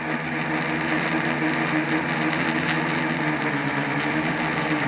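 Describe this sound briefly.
Brushless motors and propellers of an RcExplorer tricopter buzzing steadily in flight, heard from the onboard camera.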